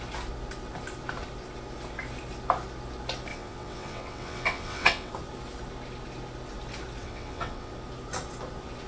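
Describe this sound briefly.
Wooden spoon stirring pasta in a stainless steel saucepan.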